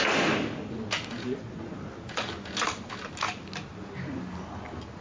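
.22 rimfire target rifle shot about a third of half a second in, with a short echo dying away. About half a dozen faint sharp clicks follow, irregularly spaced, over the next few seconds.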